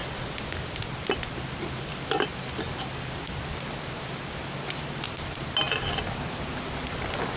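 Light metal clinks and clicks from a soot-blackened camp kettle being handled and set down. One clink rings briefly about five and a half seconds in.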